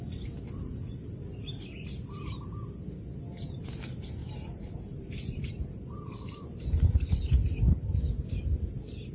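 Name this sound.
bird wings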